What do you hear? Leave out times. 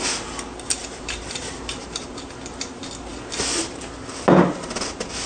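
Unboxing handling: small metal parts and packing being rummaged through in a cardboard box.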